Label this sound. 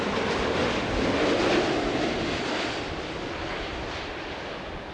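jet aircraft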